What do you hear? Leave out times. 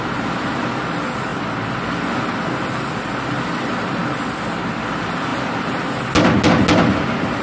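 An LAV-25 light armored vehicle's engine running steadily as it drives past. After a cut come two bursts of rapid machine-gun fire from the vehicle's turret.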